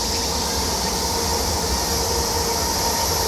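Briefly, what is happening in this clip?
A JR Freight EH500 electric locomotive hauling a freight train approaches from inside a tunnel. Its steady rumble and hum grow gradually louder as it nears, with insects chirring in the background.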